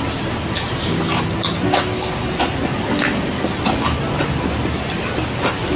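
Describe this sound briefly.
Close-up eating of crunchy raw vegetable salad (lettuce, onion, cucumber): irregular crisp crunches and mouth clicks while chewing.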